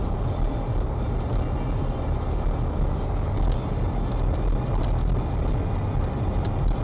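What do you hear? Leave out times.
Car's engine and tyre noise heard from inside the cabin while driving: a steady deep rumble.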